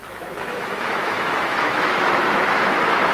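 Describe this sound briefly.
Applause from parliament members in the chamber.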